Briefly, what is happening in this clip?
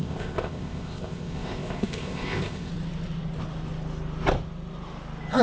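A vehicle engine idling steadily, with scattered knocks, clicks and scrapes.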